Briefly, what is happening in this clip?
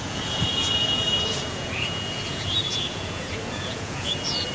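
Small birds chirping in short, scattered high calls over steady outdoor background noise.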